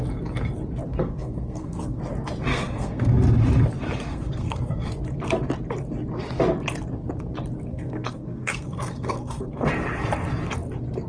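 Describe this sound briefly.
A person eating a Western Bacon Cheeseburger and french fries.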